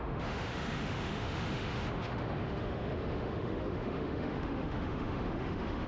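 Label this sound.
wind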